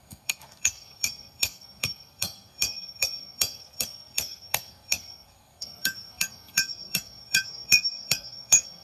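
Metal tent stake being hammered into the ground: steady strikes about two and a half a second, each with a high metallic ring, stopping briefly a little past halfway and then resuming.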